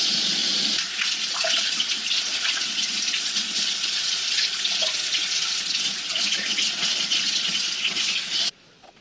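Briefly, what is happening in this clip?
Kitchen faucet running, its stream splashing into the sink as radish greens are rinsed under it by hand.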